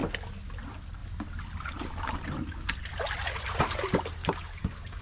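Water splashing and trickling as hands grope through the shallows for river prawns, with a few louder short sloshes about four seconds in over a steady low rumble.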